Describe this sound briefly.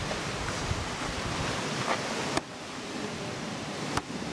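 Sea surf breaking below, with wind buffeting the camcorder microphone in a steady rushing noise and a few brief clicks.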